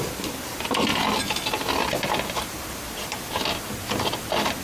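A corrugated plastic hose being fed down and pushed into a truck transmission's fill hole: irregular light clicks, knocks and scraping rustles of the tube against the metal case and of the hand handling it.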